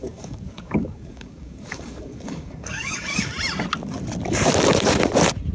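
Handling noise from a hand-held camera being rubbed and knocked about while the angler reels in a fish from a kayak. A few sharp clicks come early, a wavering high whine comes in the middle, and a burst of loud rubbing and knocking comes about four and a half seconds in.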